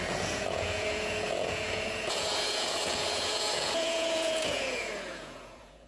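Electric hand mixer whipping cream and condensed milk to soft peaks: the motor whines steadily, with a few clicks. About four and a half seconds in it is switched off, and the pitch falls as it winds down to stop.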